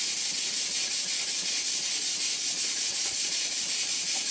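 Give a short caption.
Small horizontal model steam engine running steadily on live steam, its exhaust giving a steady hiss with a quick, even pulse.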